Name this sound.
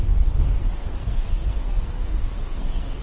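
insects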